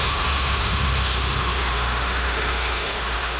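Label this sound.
angle grinder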